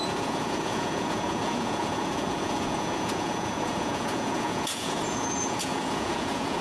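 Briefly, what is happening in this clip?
Steady background hum and bustle of a covered market, with a few sharp clicks and clinks scattered through.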